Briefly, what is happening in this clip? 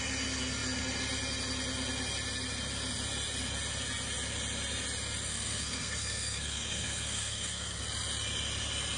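Angle grinder with a cut-off wheel running steadily and cutting into a flatbed trailer's metal strap winch (ratchet), a continuous high whine with grinding.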